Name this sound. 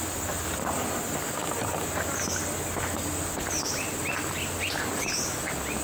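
footsteps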